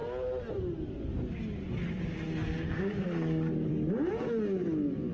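Sport motorcycle engine revving up and down repeatedly, with the sharpest rise and fall about four seconds in and steady lower stretches in between.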